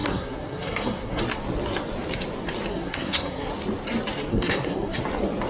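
Footsteps on a concrete path: light, irregular clicks and scuffs of shoes, a few a second, over a low steady background noise.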